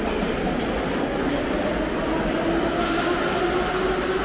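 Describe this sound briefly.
Moscow Metro train running and getting louder.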